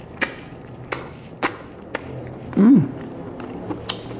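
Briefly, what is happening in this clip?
Boiled lobster claw shell giving sharp clicks and snaps, several times, as the meat is pulled out of it by hand.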